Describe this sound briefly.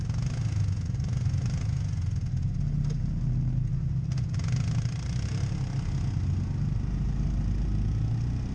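ATV engine running under way on a trail.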